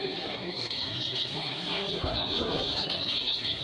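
Many caged zebra finches calling at once, a dense continuous chatter of short nasal chirps, with a dull low thud a little after halfway.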